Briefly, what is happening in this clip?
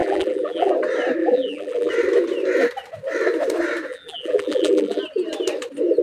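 A flock of domestic pigeons cooing continuously, many overlapping calls, with scattered sharp clicks.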